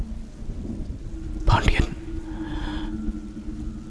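Rain and a thunderclap: a steady low rumble with a sharp loud crack about two seconds in, followed by a low held drone.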